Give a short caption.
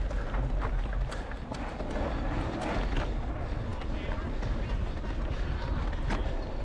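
Steady wind rumble on the microphone of a camera riding on a mountain bike at race speed, mixed with the rolling noise of knobby tyres on gravel and grass.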